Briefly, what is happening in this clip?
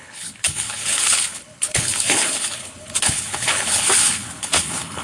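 A hoe blade chopping into hard, dry soil and roots while a tuber clump is dug out.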